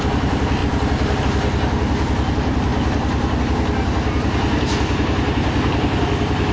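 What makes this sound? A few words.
engine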